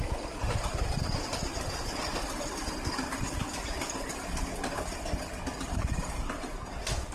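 Hitachi escalator running as it carries a rider up to the top landing: a steady mechanical rumble from the moving steps, with uneven low thumps and two sharp clicks near the end.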